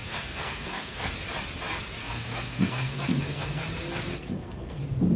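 Handheld spray bottle misting onto a face in a long, continuous hiss. The hiss breaks off for about a second near the end, then starts again.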